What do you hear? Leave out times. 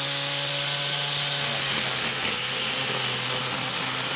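Homemade electric lawn mower built from an angle grinder, spinning its nylon trimmer line through grass.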